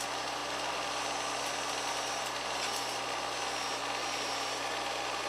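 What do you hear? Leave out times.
Mahindra compact tractor's diesel engine running steadily under load as the front-loader bucket pushes into brush.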